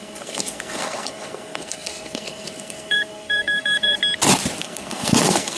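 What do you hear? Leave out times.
Metal detector target tone wavering in pitch.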